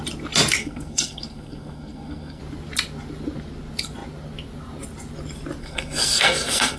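A person eating close to the microphone: quiet chewing, with a few sharp clicks in the first second or so and a short, louder noise about six and a half seconds in.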